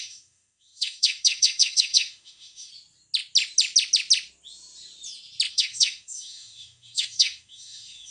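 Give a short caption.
Bar-winged prinia (ciblek) singing.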